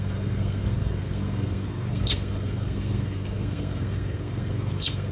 Sound effects > Animals
BIRDSong-Samsung Galaxy Smartphone, CU Northern Mockingbird, Single Chirps, Multiple Times Nicholas Judy TDC
A single northern mockingbird chirps multiple times. Recorded in Orlando, Florida.
arkansas, chirp, florida, mississippi, multiple, northern-mockingbird, orlando, Phone-recording, tennessee, texas